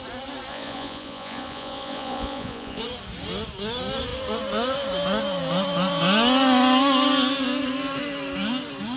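Several 1/5-scale petrol RC cars' small two-stroke engines revving up and falling off as they race, their pitches overlapping. The engines are loudest about two-thirds of the way through.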